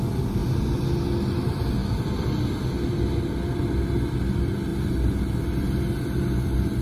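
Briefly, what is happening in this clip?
Volvo 12-wheeler tipper truck's diesel engine running steadily as it drives slowly, with a steady hiss over it from the water spraying out of its rear.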